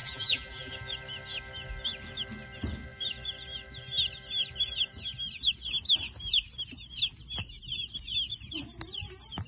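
A brood of newly arrived chicks peeping nonstop, many short high falling peeps overlapping, with a few soft knocks.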